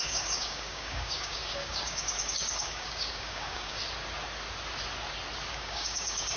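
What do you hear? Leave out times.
Birds calling over a steady hiss.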